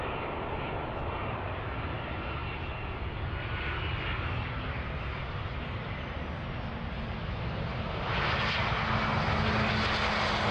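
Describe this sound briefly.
Airliner engines running at an airport.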